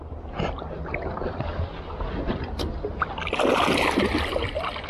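Hooked brown trout thrashing at the surface, a loud splash about three and a half seconds in as it is brought to the landing net, after a few quieter seconds of small water sounds.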